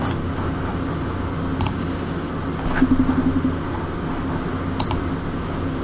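Computer mouse clicking: a single click about one and a half seconds in and a quick double click near the end, over a low steady hum.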